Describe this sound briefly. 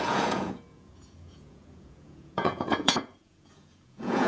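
Cast iron lid knocking and scraping against the rim of a cast iron pan. A few sharp knocks.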